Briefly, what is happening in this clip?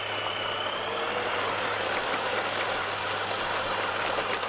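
Steady whine of an RC crawler's electric motor and geared drivetrain as it tows a train of three toy trucks, its pitch shifting a couple of times.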